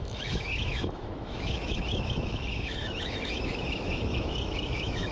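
Spinning reel on a surf rod being cranked in fast, its gears giving a high, grainy whir that starts briefly about half a second in and then runs steadily from about one and a half seconds in, as line is taken up on a hooked fish. Wind rumbles on the microphone beneath it.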